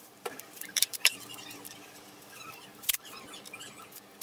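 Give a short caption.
Masking tape being handled: a few sharp snaps and crackles as strips are torn off and pressed onto a skateboard deck's grip tape, over a faint steady hum.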